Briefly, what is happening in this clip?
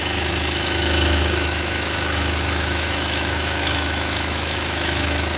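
Pégas 21-inch scroll saw running steadily, its reciprocating fretsaw blade cutting through a wooden tree slice.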